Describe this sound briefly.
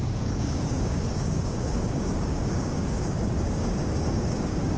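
Onboard sound of a car lapping a wet race circuit: a steady, loud mix of engine and wet-road noise.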